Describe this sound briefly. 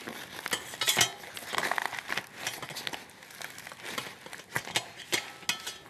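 Metal scissors snipping through a parcel of brown paper and packing tape.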